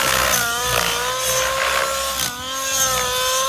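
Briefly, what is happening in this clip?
Align 700XN nitro RC helicopter in aerobatic flight. Its two-stroke glow engine and main rotor make a steady high whine that wavers up and down in pitch, with a few brief dips.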